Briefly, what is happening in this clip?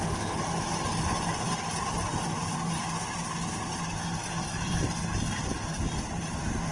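Kubota DC-93 combine harvester running steadily while harvesting rice, its diesel engine humming under the constant din of the cutting and threshing machinery.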